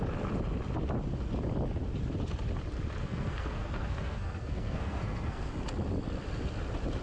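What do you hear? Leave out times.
Mountain bike descending rough trail at speed, with wind buffeting the action camera's microphone over steady tyre and frame rattle and many small knocks.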